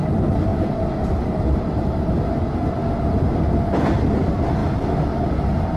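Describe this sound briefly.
Alstom Comeng electric train heard from inside a carriage while running at speed: a steady rumble of wheels on the track and a whine that slowly rises in pitch, with a few clacks over rail joints.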